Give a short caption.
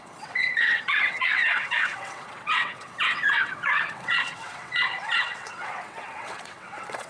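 Several young podenco puppies yelping and barking together in quick, overlapping high yaps.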